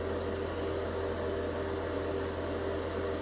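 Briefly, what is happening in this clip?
An airbrush spraying chrome metal paint in many short hissing bursts as its trigger is pressed and released, misting the paint on lightly at about 15 PSI. Under it, a spray booth's exhaust fan runs steadily on low with a constant hum.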